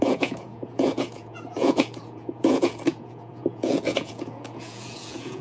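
Chef's knife slicing a knob of fresh ginger root on a plastic cutting board, each cut ending in a tap on the board, about one cut every three-quarters of a second.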